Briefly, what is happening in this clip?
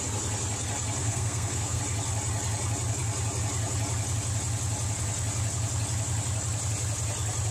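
International Harvester 345 V8 idling steadily as it warms up. It runs smoothly after a decade of sitting and a broken push rod being replaced.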